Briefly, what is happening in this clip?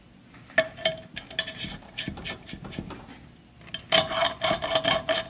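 Steel fittings and a hand tool clinking and clicking against a Ford 6.0L diesel's cast-iron high-pressure oil rail as nipple cups are seated and tightened.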